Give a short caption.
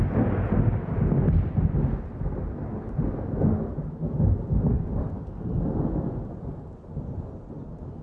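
Thunder rolling in a summer storm, with rain underneath.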